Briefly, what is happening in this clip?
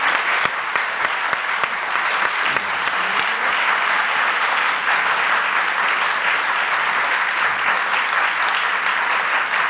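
Audience applause: a dense, steady crackle of many hands clapping.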